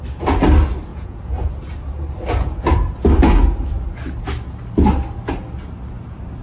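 Irregular metal clunks and knocks from a newly assembled steel fire pit being handled and checked for sturdiness, some six or seven in all, the loudest near the start and about halfway through.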